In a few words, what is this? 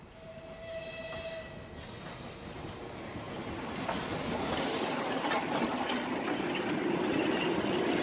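steam locomotive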